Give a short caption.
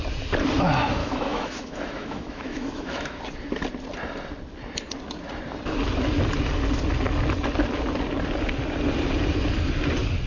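Mountain bike riding a dirt trail, heard from a GoPro on the rider.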